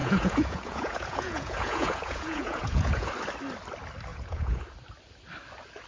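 Shallow river water splashing as a Labrador retriever runs through it, for about the first five seconds, with a couple of low bumps about three and almost five seconds in. After that the splashing dies down to a quieter wash of water.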